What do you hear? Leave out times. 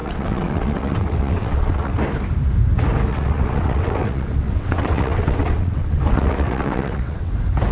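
Mountain bike being ridden down a trail: wind rumbling on the bike-mounted or helmet camera microphone.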